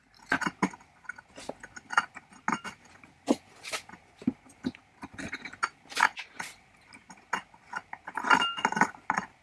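Fingers handling the rusty steel parts of a 1930s Cutawl rotary jigsaw's base plate: irregular small metal clicks, clinks and gritty scrapes, busier about three seconds before the end, with a sharp click at the very end.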